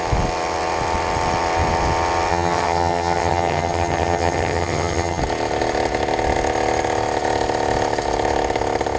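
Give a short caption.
80cc two-stroke motorized-bicycle engine running under way, its pitch shifting up and down several times with the throttle, with wind rushing over the microphone.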